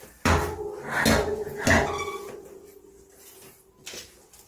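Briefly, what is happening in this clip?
Plastic tyre levers clicking and scraping against a bicycle rim as the tyre bead is pried and pulled off. Small scattered clicks throughout.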